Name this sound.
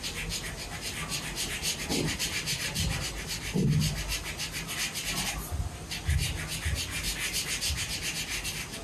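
marker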